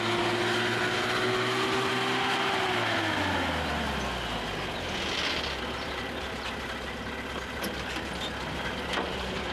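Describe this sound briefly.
Old army truck's engine accelerating.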